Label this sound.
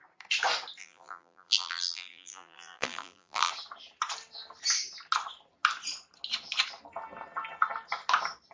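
stirring curry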